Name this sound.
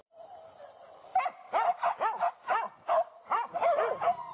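dog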